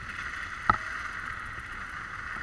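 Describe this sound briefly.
A small vehicle driving along a snowy dirt track: its motor runs with a steady whine over a low rumble from the tyres.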